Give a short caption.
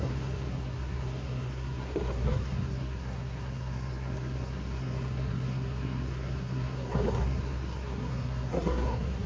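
Honda gas engine running steadily at idle.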